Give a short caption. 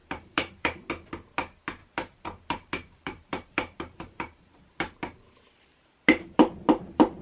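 A forged piston being tapped down through a ring compressor into the cylinder bore of a Subaru EJ25 block.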